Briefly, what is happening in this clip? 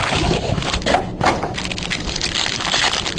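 Packaging crinkling and tearing as a sealed trading-card box is opened, an irregular run of crackles and scrapes.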